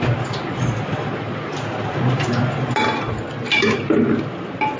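A serving spoon knocking against an aluminium pressure cooker: four sharp clinks with a short metallic ring, in the second half.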